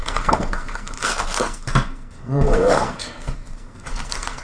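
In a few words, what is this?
card pack wrapper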